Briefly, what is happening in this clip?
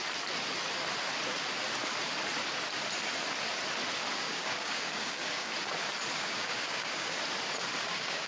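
Steady rain hissing on forest leaves and paving stones, with scattered drips.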